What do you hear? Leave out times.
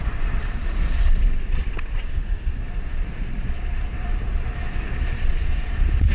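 Wind buffeting a camera microphone with water hissing and splashing under a kiteboard at speed, a steady rushing rumble.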